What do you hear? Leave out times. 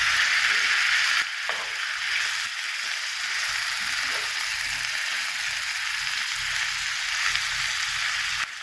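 Minced beef with onions and herbs sizzling in a frying pan while being stirred with a wooden spatula.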